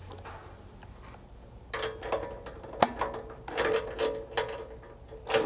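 Cordless power tool driving a 3/4-inch socket on a swivel in several short bursts, mechanical whirring and clicking, as it tightens the nuts on the rock slider's carriage bolts. The bursts begin about one and a half seconds in.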